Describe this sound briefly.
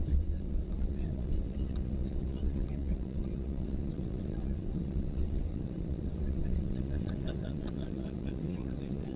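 Airliner cabin noise during taxi: a steady low rumble from the jet engines at taxi power and the aircraft rolling along the taxiway.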